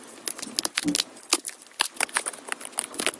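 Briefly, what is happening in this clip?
Scattered taps and clicks of small resin pieces being handled.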